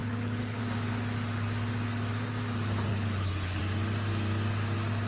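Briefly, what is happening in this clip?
Diesel engine of a log truck's knuckleboom loader running steadily, its note dipping and rising now and then as the hydraulics take up load.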